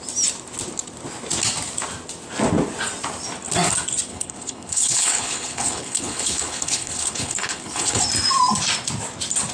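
Patterdale terrier digging and pawing at the floor under a dresser, its claws scraping and clicking on the wood in quick irregular strokes. A short whine comes near the end.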